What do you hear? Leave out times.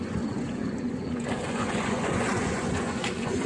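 Wind rumbling on the microphone over moving water, with a steady low hum.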